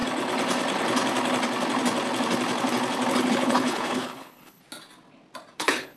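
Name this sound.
sewing machine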